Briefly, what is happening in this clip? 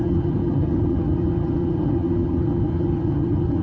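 Cabin noise inside a Boeing 737-700 climbing after takeoff: a steady rush of airflow and drone from its CFM56-7B turbofans, with a constant hum running through it.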